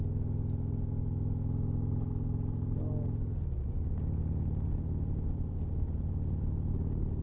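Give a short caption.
Harley-Davidson Street Glide's V-twin engine running steadily at road speed, with wind rush over the bike.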